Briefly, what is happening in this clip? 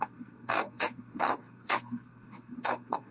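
Small handling noises of hobby painting with a paint bottle.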